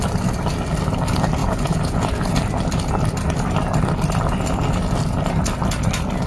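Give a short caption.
Pot of needlefish paksiw boiling in its vinegar broth: a steady run of small popping bubbles over a low rumble.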